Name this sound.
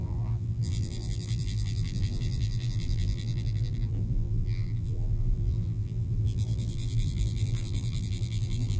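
marker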